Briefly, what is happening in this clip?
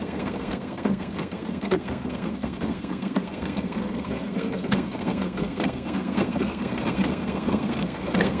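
Horse-drawn carriage rattling steadily as a Hackney horse pulls it along a grass track, with rapid clatter from the wheels and harness and scattered sharp clicks.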